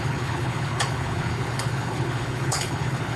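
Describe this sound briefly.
Saucepan of butter melting on an electric hob.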